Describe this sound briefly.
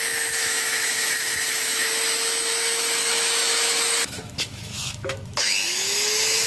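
Bosch GWS 600 angle grinder running steadily at full speed: a constant high motor whine over a loud hiss.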